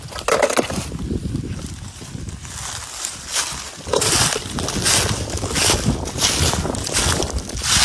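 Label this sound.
footsteps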